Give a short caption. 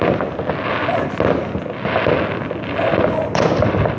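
Fireworks going off in the distance.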